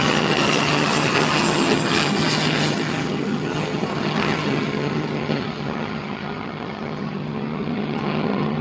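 Airbus A320-family airliner's twin jet engines at takeoff thrust as it climbs away: a loud steady roar with a high whine that slides down in pitch, easing off slightly in the second half.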